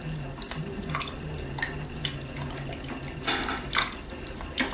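Spatula stirring a thick stew of beans, sausage and ham in a stainless steel pot: faint wet squelching and sloshing, with a few soft strokes that are louder a little after three and a half seconds, around four seconds and near the end.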